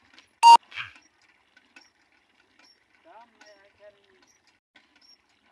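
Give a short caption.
A donkey drinking from a metal bowl at a hand pump that is being worked.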